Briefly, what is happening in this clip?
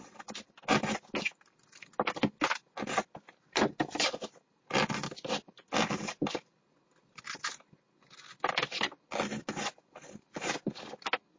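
A hand tool working the edge of a piece of leather in many short, irregular scraping strokes, with a couple of brief pauses.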